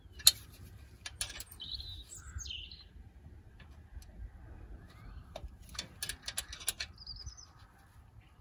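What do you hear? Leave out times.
Spanners clicking and clinking against the rocker-arm adjusters and locknuts of a BMW M10 engine's valve gear while the valve clearances are set, in scattered sharp clicks. Birds chirp in the background a few times.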